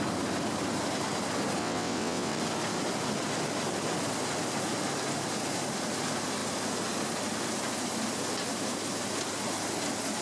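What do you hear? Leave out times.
An old corn sheller running steadily while ear corn is fed in on its chain elevator and shelled kernels stream out into a steel wagon, making a loud, even mechanical noise.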